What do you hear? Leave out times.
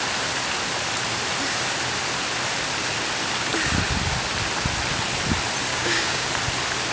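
Steady rushing of a small waterfall cascading into a pond.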